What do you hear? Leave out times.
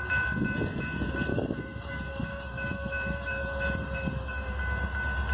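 Railroad grade crossing warning bell ringing rapidly and steadily as the crossing activates, signalling an approaching train while the flashers light and the gate arms lower.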